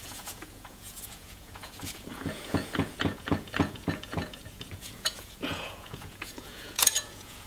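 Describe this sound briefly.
Flat steel levers clinking and scraping against a diesel injection pump's metal body as they are worked out by hand: scattered sharp metallic clinks, one leaving a short ringing tone, and a run of small quick ticks.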